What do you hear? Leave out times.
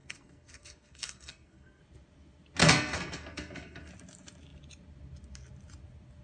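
Small paring knife cutting away the rind of a whole pomegranate: a run of short, crisp cuts and snaps.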